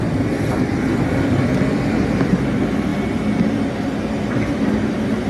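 Steady low room hum with a faint constant tone, broken by one short click about two seconds in.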